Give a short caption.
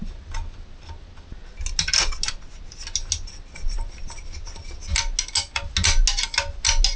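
Metal tools and bolts clicking and clinking inside an open tractor gearbox housing while the rear end is bolted back together.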